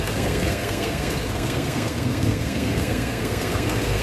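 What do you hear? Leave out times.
Steady rain falling on a tiled roof, an even hiss with no breaks.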